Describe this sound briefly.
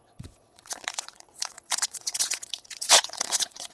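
A cardboard trading-card box being handled, with light clicks and a couple of low thumps.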